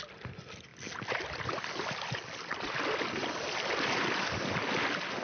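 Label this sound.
river water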